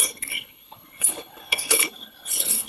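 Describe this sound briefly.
Hands handling tools and parts at a scooter's opened CVT.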